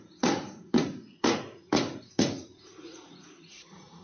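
A round steel tin filled with dhokla batter knocked against a wooden counter about six times, roughly two knocks a second, each a short sharp knock with a brief ring. The knocking stops about two and a half seconds in.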